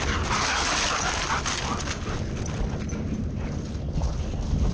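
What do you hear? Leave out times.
Dogs whining and yipping while running and playing on gravel.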